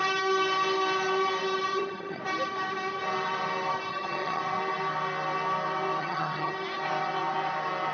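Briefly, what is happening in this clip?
Truck air horns sounding almost without a break as a convoy of lorries rolls past, several horns at once.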